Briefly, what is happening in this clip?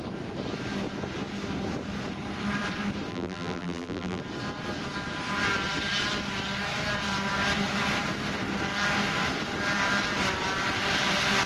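A John Deere 7750 self-propelled forage harvester chopping grass, with a John Deere 6140 tractor and silage trailer running alongside. Their big diesel engines and the harvester's machinery make a steady drone with a held hum, growing louder as the machines come closer.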